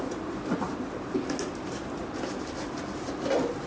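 Dishes being washed by hand in a sink: a sponge scrubbing a mug, with a few light knocks of crockery, the loudest a little before the end.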